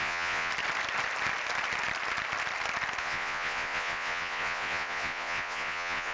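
Audience applauding: steady, dense clapping from a hall full of people.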